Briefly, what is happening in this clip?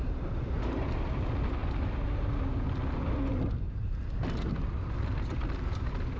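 Wind rushing over the camera microphone and tyres rolling fast on a hard-packed dirt trail, with the GT Fury downhill mountain bike rattling over the bumps. The noise is loud and steady, easing briefly a few times.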